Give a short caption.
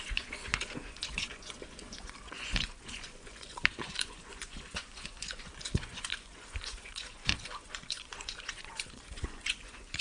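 Close-miked chewing of chicken biryani by two people eating with their hands, with many scattered sharp mouth smacks and clicks over a low steady hum.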